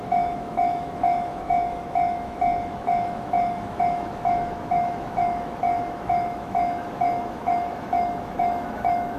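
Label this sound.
train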